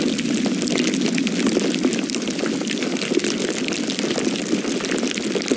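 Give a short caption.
Snow falling and pattering on leaves, branches and ground: a dense, irregular patter of small ticks over a steady hiss.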